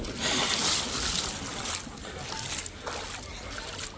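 Wind buffeting the microphone over the soft wash of shallow sea water, with brief splashy swishes of water about half a second to one and a half seconds in and again near three seconds, as someone wades.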